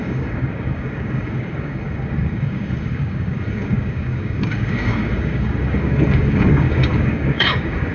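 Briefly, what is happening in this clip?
Car driving, heard from inside the cabin.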